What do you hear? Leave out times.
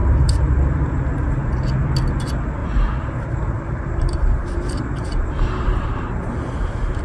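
Scattered light clicks and taps of a screwdriver tip against the metal contacts and plastic housing of an opened power seat switch as dielectric grease is dabbed on, over a steady low hum.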